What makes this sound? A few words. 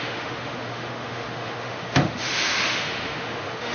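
whoosh effect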